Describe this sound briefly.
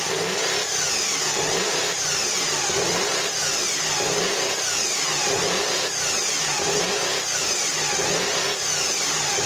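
Mercedes-Benz W165's supercharged 1.5-litre V8 running steadily while the car stands still, loud and even throughout.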